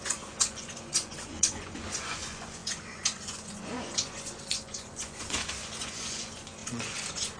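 Eating noises: irregular wet smacks and clicks of fried chicken being chewed and picked apart with chopsticks and fingers.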